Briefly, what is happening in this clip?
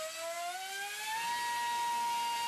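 NTM Rotor Drive 450-size 1700KV brushless outrunner motor on 6S, spinning an Aerostar 5.5x5.5 high-speed prop.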